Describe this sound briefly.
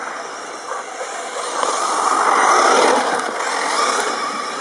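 RC8 1/8-scale buggy driven by a Castle Mamba Monster brushless motor, its motor whining as it speeds up and slows down, with the tyres scrabbling and throwing gravel and sand.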